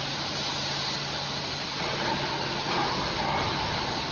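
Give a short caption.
Steady machinery hum of a factory workshop, a constant low drone.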